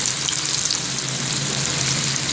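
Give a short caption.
Steamed chana dal mangochi (lentil dumplings) sizzling steadily as they fry in hot oil in a pan, with fine crackles throughout, while a silicone spatula stirs and turns them.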